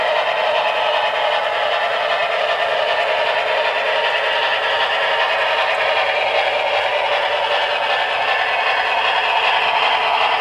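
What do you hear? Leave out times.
Brass model Milwaukee Road F7 4-6-4 steam locomotive and its passenger cars rolling along the layout track: a steady clatter and whir of small wheels on rail and the running gear.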